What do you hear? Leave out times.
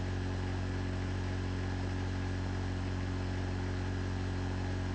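Honda EU1000i inverter generator's engine running steadily under load.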